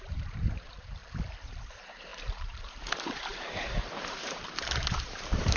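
Small river running, with irregular low buffeting on the microphone and scattered small clicks in the second half.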